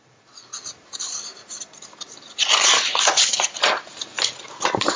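Pages of a picture book being turned by hand, a crackly paper rustle and flapping that starts about halfway through.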